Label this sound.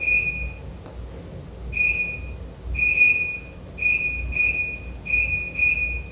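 beeping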